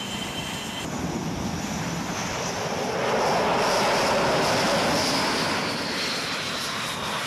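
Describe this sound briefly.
Turbine aircraft engines running on a carrier flight deck: a steady rushing noise with a high whine that slowly wavers in pitch.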